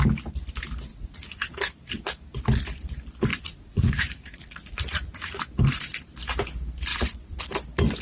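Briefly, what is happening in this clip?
Glossy slime with makeup mixed in, kneaded, squeezed and pulled by hand against a glass plate: a rapid stream of small sticky clicks and crackles.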